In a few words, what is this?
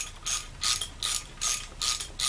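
ratchet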